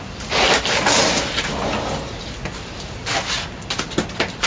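Handling noises from assembling a sewing-machine table: a soft rustling slide lasting about a second and a half, then a few light clicks and knocks as parts are moved.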